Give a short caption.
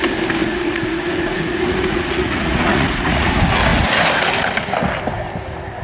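Jeep Wrangler Rubicon 4xe driving up a snowy dirt bank.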